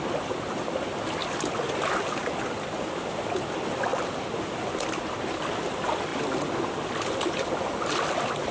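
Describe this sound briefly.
Stream water running steadily.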